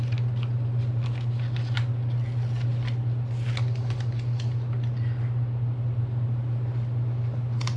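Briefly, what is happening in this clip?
A steady low hum under scattered light taps and paper rustles as planner stickers are handled and pressed onto the pages of a spiral planner.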